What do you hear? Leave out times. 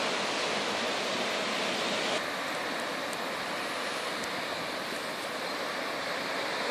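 Steady rush of sea surf.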